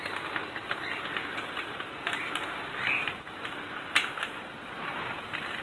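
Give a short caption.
HO-scale model freight train rolling along the track: a rapid, irregular clicking of the wheels over rail joints and turnouts, with a few brief high squeaks.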